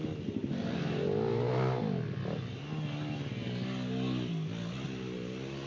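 Pit bike engine revving: a low, pulsing note at first, then the pitch climbs to a peak about one and a half seconds in and falls away, settling into a lower note that rises and dips as the throttle is worked.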